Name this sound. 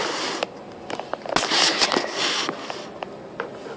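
rustling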